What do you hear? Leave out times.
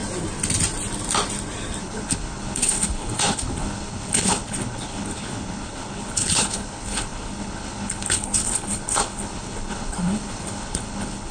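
Kitchen knife cutting an onion on a thick wooden chopping board.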